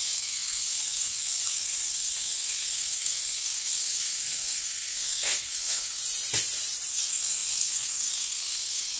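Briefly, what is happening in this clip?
Aerosol adhesive foam hissing steadily out of a foam gun as a bead is laid along plasterboard.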